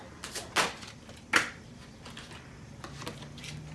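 A tarot deck being shuffled and handled: a few short card snaps and rustles in the first two seconds, fainter ones a little after the middle.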